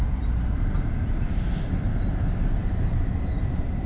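Steady low rumble of an intercity coach bus on the move, engine and road noise heard from inside the passenger cabin.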